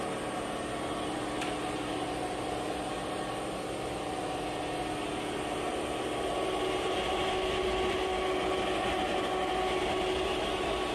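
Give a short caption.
Mazak CNC lathe powered up and sitting idle, its hydraulic pump unit and cooling fans running with a steady hum of several held tones; the spindle is not turning.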